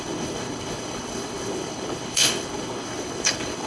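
A single sharp snip of scissors cutting through an artificial greenery stem a little past halfway, followed by a much fainter click about a second later, over quiet room tone.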